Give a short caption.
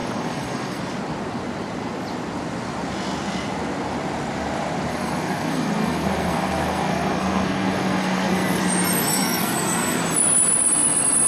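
Street traffic heard from above.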